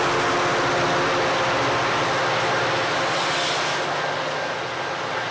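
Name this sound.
freight train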